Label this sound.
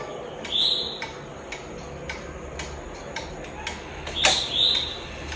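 wall clock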